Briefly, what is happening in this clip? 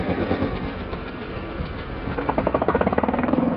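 Dirt bike engines revving up and down in a string of short clips, the pitch rising and falling with each twist of the throttle.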